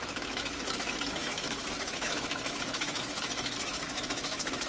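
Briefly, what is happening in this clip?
Homemade water-turbine generator running: a steady mechanical whir from the spinning washing-machine motor, mixed with water splashing down through the plastic bottles onto the turbine.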